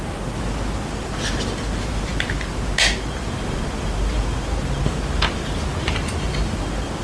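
Plastic clicks from a handheld infrared thermometer's grip as hands work its battery compartment cover, with one sharp loud snap about three seconds in and a few fainter clicks before and after.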